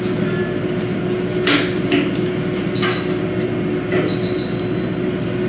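Steady machine hum in a veterinary exam room, with a few short clicks and knocks of equipment being handled; a faint high tone sounds for about a second near the end.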